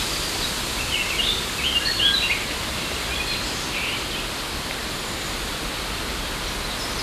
Haarzopf, Essen, Deutschland - essen, rumbachtal, ambler and dog, wind in the trees
Im Landschaftsschutzgebiet Rumbachtal. Ein telefonierender Spaziergänger mit Hund passiert, die Klänge von böigem Wind in den Bäumen.
In the nature protection zone Rumbachtal. An ambler with his dog speaking on his mobile passing by. Sounds of gushy wind in the trees.
Projekt - Stadtklang//: Hörorte - topographic field recordings and social ambiences
Essen, Germany, 4 June 2014, 15:30